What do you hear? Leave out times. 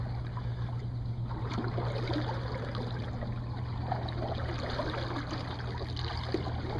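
Paddles dipping and water trickling and lapping against the hull of an outrigger canoe under way, with small splashes and knocks scattered throughout over a steady low hum.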